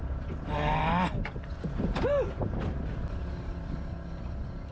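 Steady low rumble of a fishing boat at sea, with a voice giving two short exclamations about one and two and a half seconds in.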